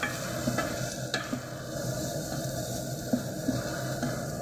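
Julienned carrot strips sizzling in a nonstick pot while a wooden spatula stirs them, with a few light taps and scrapes of the spatula against the pan.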